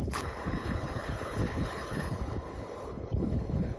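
Wind buffeting the microphone in a steady, gusting low rumble, with a brief crinkling of a foil freeze-dried meal pouch being handled in the first half-second.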